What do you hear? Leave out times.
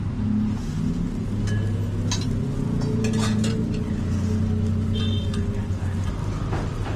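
Street traffic: a motor vehicle's engine rumbling low and steady.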